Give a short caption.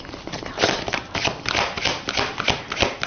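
A deck of oracle cards being shuffled by hand: a fast, continuous run of card flicks.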